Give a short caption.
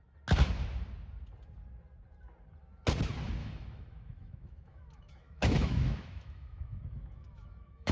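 Artillery field guns firing a 21-gun salute, one round at a time.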